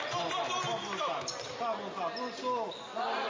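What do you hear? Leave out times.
A basketball game on a hardwood court in a large indoor hall: the ball bounces, sneakers squeak briefly, and voices call out on and off.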